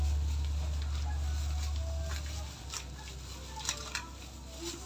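Hands rustling and crinkling a plant's plastic wrapping and potting soil in a clay pot, with a few sharper crackles about four seconds in. A low rumble sounds under the first two and a half seconds, then drops away.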